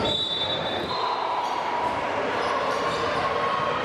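Basketball game sounds in a gym hall: a ball bouncing over a steady wash of crowd and court noise. A brief high tone comes about half a second in.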